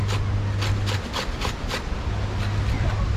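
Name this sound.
scraping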